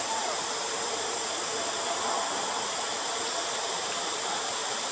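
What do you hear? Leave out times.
Steady high-pitched chorus of insects, an even unbroken drone.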